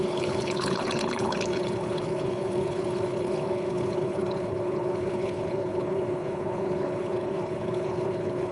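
Seawater trickling in a thin stream from a drain port on a MerCruiser 8.2L engine block, as the air-pressurised seawater cooling system drains.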